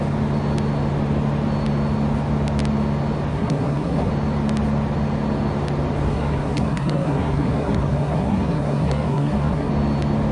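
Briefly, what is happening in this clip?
Cessna 152's four-cylinder Lycoming O-235 engine and propeller droning steadily in flight, heard from inside the cockpit.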